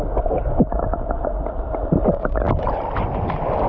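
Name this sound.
underwater water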